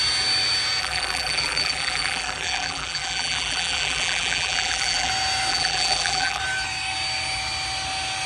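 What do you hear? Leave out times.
Household vacuum cleaner running steadily with a high motor whine and rushing air as its nozzle sucks dust and lint off a refrigerator's condenser coils.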